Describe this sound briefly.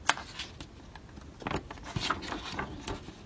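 Pages of a paper booklet being turned by hand.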